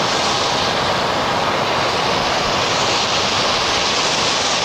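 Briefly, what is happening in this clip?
A passing container ship's engines run as a steady mechanical drone with a hiss over it, heard across the water.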